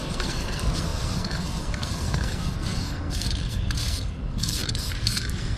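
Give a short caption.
Aerosol spray-paint can hissing as a coat of paint is sprayed on, in a string of passes that stop and start.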